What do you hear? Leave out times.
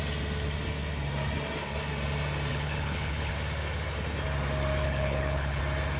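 Komatsu D20P crawler dozer's diesel engine running hard, its note sagging and recovering several times as the blade loads up.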